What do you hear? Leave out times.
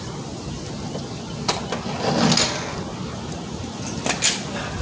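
Several sharp clicks and knocks as the wooden table top and its metal fold-down bracket are handled and folded down.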